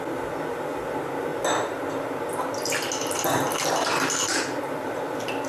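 A sharp glass clink about one and a half seconds in. Then ice water is poured from a glass measuring jug through a small wire strainer of ice cubes into a glass, splashing, with ice and glass clinking, for about two seconds.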